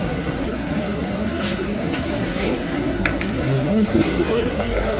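Inside the cabin of a 2019 Proterra Catalyst BE35 battery-electric bus: a steady rumble with a few light rattles. About four seconds in, the UQM HD220 permanent-magnet drive motor's whine starts and rises steadily in pitch as the bus accelerates.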